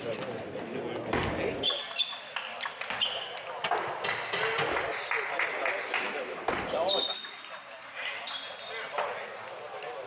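Table tennis rally: the celluloid ball clicking off rubber rackets and the table in quick succession, with short squeaks of players' shoes on the court floor. A low murmur of voices from the hall lies underneath.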